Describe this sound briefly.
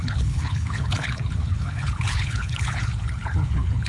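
Shallow muddy water trickling and splashing as people wade and grope through it by hand, with scattered small splashes over a steady low rumble.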